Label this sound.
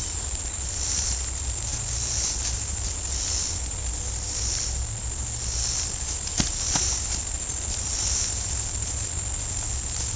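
insects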